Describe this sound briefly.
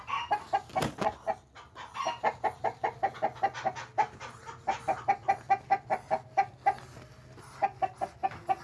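Chicken clucking in repeated runs of rapid short notes, with a few sharp thumps from a gamecock scuffling with a Muscovy duck.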